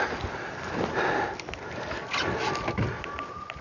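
An angler breathing hard in short puffs, about one a second, while straining against a big fish on a bent rod, with a few light clicks late on.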